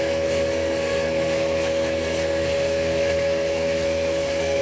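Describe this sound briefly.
Wood chipper's engine running steadily at a constant speed, a loud, unchanging drone with a strong hum.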